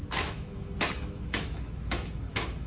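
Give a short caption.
Wrapped chocolates being handled and dropped into small gift boxes: a crinkling burst of wrapper and paper noise.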